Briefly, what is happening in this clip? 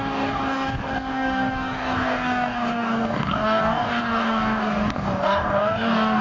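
BMW M6 engine at full throttle on track, its pitch climbing.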